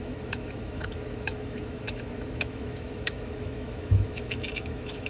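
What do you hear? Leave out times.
A hobby knife blade scraping and prying shattered back glass off an iPhone 12 Pro Max: a run of irregular sharp clicks and ticks as glass fragments break away.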